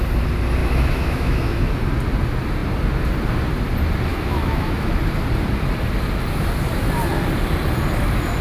Taipei - Traffic noise
Traffic noise, Sony PCM D50 + Soundman OKM II